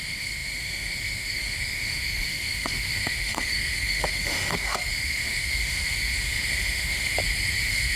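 Steady high insect chirring over a low rumble, with a few short sharp clicks between about two and a half and four and a half seconds in.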